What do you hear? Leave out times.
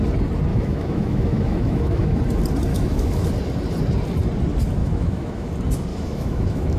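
Steady low rumble of background noise.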